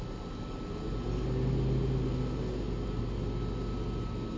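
Freightliner M2 diesel engine heard from inside the cab as the truck manoeuvres. Its note swells about a second in, peaks, then eases back to a steady run.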